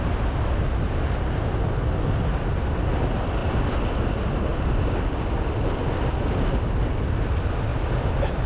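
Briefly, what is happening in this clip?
Steady low rumble of a car driving along the road: engine, tyre and wind noise from the moving car.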